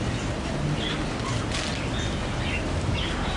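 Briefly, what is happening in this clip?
Small birds chirping on and off in the background.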